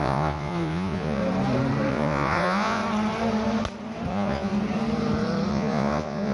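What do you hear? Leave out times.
Rallycross Supercars racing past, their turbocharged engines revving hard and rising and falling in pitch through gear changes.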